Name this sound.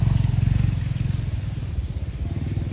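engine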